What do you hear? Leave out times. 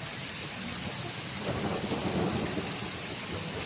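Steady rain with rolling thunder.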